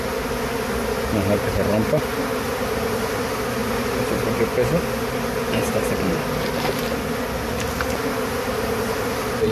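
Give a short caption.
Honeybees from an opened colony buzzing steadily in a dense mass as its comb is cut out.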